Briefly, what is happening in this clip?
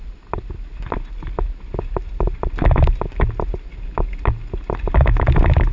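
Mountain bike rattling and clattering over a rough dirt trail on a descent.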